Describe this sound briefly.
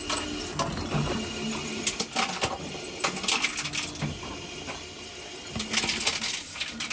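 Reverse vending machine for bottle and can deposits taking in plastic bottles.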